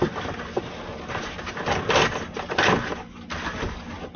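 Handling noise in a truck cab: a light click, then two short rustling bursts and a faint knock as a long rod is moved around.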